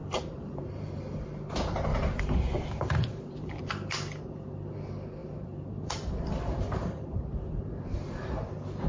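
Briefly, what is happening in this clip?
Sharp plastic clicks and rustling from handling a pen-style lancing device and a blood glucose meter.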